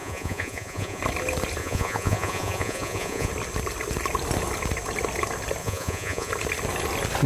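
Shallow, slow-flowing creek trickling faintly and steadily over sticks and leaf litter. A much louder sound cuts in just before the end.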